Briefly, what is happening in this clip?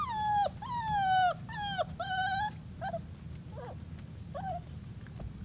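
Puppy whimpering: a few single high whines early on.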